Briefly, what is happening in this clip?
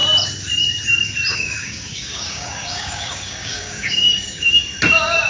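A sirit uncuing (kedasih cuckoo) calling again and again.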